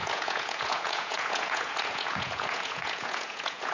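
Audience applauding: many hands clapping in a dense, even patter at a steady level.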